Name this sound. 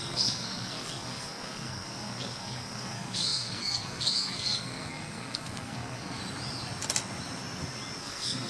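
birds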